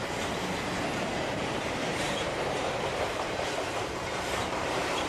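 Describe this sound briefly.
Canadian Pacific double-stack intermodal freight train rolling past, container cars going by one after another. A continuous, steady rumble of steel wheels on the rails.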